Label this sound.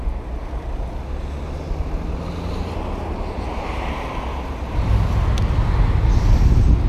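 wind noise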